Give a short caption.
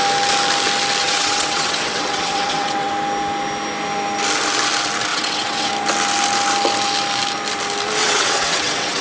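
Vacuum cleaner running with a steady high whine as its floor head is pushed over carpet, with several stretches of louder crunchy, hissing rattle as it sucks up glitter and crumbly debris.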